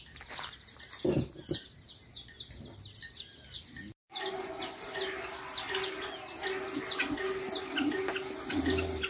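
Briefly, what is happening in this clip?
Many small birds chirping all around, dense and overlapping.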